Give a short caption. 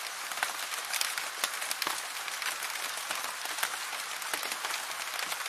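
Steady medium rain: a dense, even patter of many drops, with scattered louder single drop hits standing out.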